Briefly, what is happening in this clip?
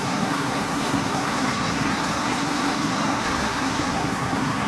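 Gas-engine-driven spray rig running steadily, with the hiss of cleaning spray from the wand.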